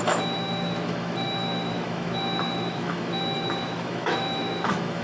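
Saab 9-3 Viggen's dashboard warning chime beeping about once a second, each beep about half a second long, with the ignition switched on and the driver's door open. A click comes near the start and a sharper click about four seconds in, over a steady low hum.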